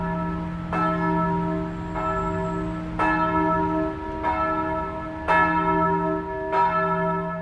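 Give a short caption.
Swinging church bell heard from directly beneath it in the belfry.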